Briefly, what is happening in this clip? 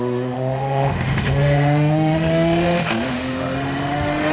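Ford Fiesta rally car's engine pulling hard through the gears at full throttle, the pitch climbing and falling back at each upshift, several times in a row.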